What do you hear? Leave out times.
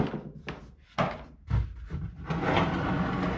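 Knocking and scraping against the inside of a plastic kayak hull as a magnet is dragged along it to pull a weighted wire through. Scattered sharp knocks and clicks.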